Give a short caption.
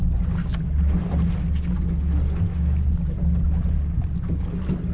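Outboard motor running at slow trolling speed, a steady low drone, with wind on the microphone.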